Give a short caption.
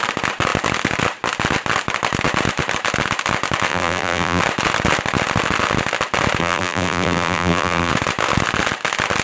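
Ground firework fountain burning, throwing out crackling stars: a dense, continuous crackle of small pops.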